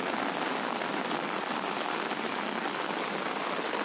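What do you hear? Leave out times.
Heavy rain pouring onto a flooded paved road, a steady, even hiss that holds without let-up.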